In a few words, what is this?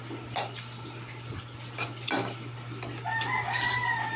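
rooster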